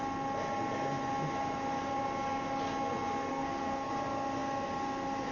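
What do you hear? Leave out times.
Deckel Maho DC 70V CNC machining center running, its spindle turning a tool over a clamped workpiece. A steady whine of several held tones sits over an even mechanical hiss.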